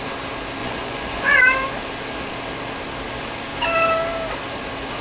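Ragdoll cat meowing twice. The first call is louder and wavers in pitch; the second, about two seconds later, is longer and steadier. She is calling for her owner, who is out of sight.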